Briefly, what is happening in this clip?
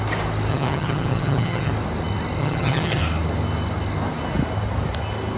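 Diesel locomotive engine of a zoo train running steadily as the train approaches, a low even drone.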